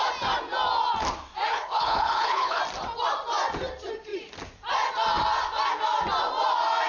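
A Māori kapa haka group of young voices shouting a haka chant in unison, in short forceful phrases, with stamping and body-slap thuds in time with the words.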